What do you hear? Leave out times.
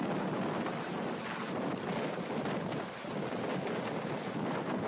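Sikorsky VH-3D Sea King helicopter (Marine One) landing: loud, steady rotor and turbine noise.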